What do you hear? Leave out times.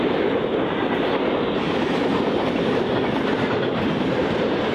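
Container wagons of a long intermodal freight train rolling past: a steady loud rumble with wheels clattering over the rails.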